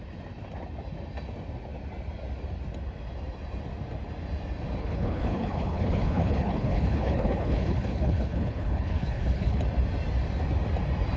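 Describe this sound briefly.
Freight train of covered hopper cars rolling past on the rails.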